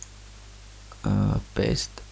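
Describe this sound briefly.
A few soft computer mouse clicks over a steady low electrical hum.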